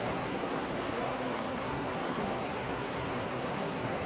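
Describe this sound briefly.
Fast mountain river, the upper Ganges, rushing loudly and steadily over rocks.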